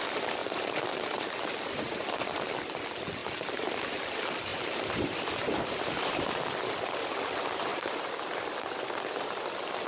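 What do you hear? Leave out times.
Heavy rain falling steadily as a dense hiss of drops.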